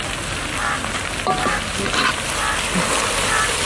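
A metal ladle mixing raw chicken pieces coated in a thick wet marinade in a large metal pot, making a wet scraping, squelching sound. About one and a half seconds in, the ladle strikes the pot once with a short ringing clang.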